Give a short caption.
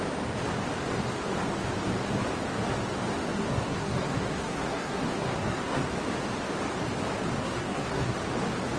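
Steady rush of water pouring through the millrace beneath the mill's wooden waterwheel.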